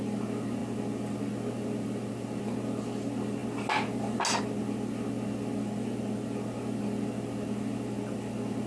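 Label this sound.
appliance hum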